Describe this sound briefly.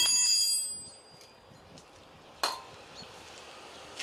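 Metal tools being handled.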